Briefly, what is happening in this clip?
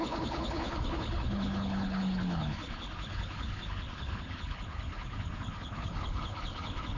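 Electric motor and gearbox of a radio-controlled flapping-wing condor model whining in flight.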